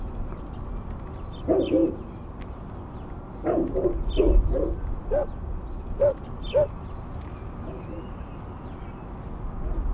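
A dog barking in short clusters: two barks about one and a half seconds in, a quick run of four in the middle, then three single barks, over a steady low outdoor hum.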